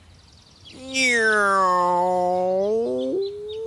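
A long drawn-out vocal sound from one voice, starting about a second in: its pitch dips slowly and rises again over about two seconds, then steps up to a short higher held note near the end.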